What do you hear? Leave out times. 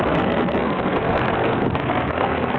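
Wind rushing over the microphone of a camera held by a passenger on a moving Yamaha FJR1300 motorcycle, steady and loud, with the motorcycle's engine and road noise under it.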